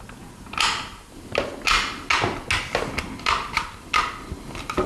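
Novritsch SSX23 airsoft pistol parts clicking and knocking together in the hands as the upper assembly is worked into the frame: about ten sharp, irregular clicks.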